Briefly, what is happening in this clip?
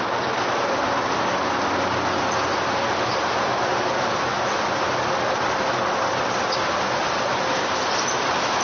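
Crickets trilling in a steady, unbroken high chorus over an even outdoor hiss.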